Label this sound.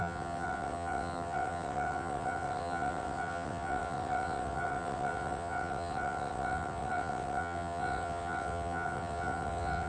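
crossing bell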